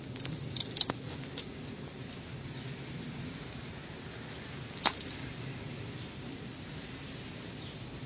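Outdoor ambience: a steady low rumble with a few sharp clicks about half a second in, near the middle and near the end, and short high chirps like small birds.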